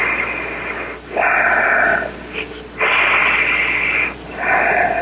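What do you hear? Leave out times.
A man breathing deeply in and out through a cloth face mask fitted with a HEPA vacuum-bag filter layer, taking deliberate breaths to smell-test how well it blocks odours. There are five breathy hisses with short pauses between them, longer and shorter breaths alternating.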